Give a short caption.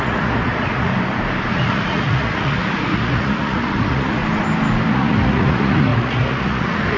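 Outdoor town ambience.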